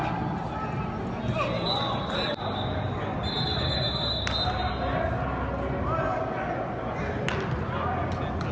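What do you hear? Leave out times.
Football practice in a large indoor hall: voices calling out over scattered thuds and clicks.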